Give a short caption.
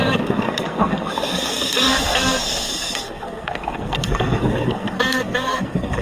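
Scuba diver breathing through a regulator underwater.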